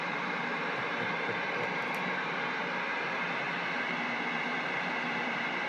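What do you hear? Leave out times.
Galaxy CB radio's speaker giving out steady static, a hiss with a few faint humming tones running through it.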